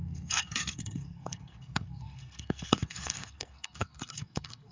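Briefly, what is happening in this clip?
Phone camera being handled and repositioned: scattered clicks, knocks and rubbing.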